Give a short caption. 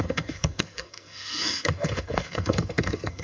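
Typing on a computer keyboard: runs of rapid keystrokes broken by short breaks.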